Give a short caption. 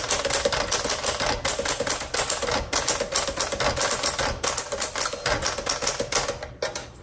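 1952 Smith Corona Sterling manual typewriter being typed on at a steady pace.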